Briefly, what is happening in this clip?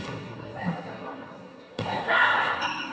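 Volleyball being hit by hand in a gym: three sharp smacks with hall echo.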